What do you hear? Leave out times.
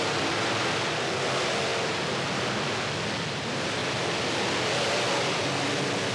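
Many demolition derby trucks' engines running and revving at once inside an enclosed arena, a loud, dense, echoing wash of engine noise whose pitch wavers as the drivers rev.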